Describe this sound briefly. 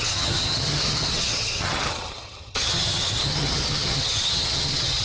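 Small quadcopter drone's motors and propellers whining loudly, the pitch wavering as the throttle changes.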